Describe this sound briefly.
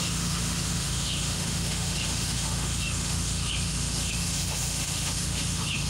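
Outdoor background.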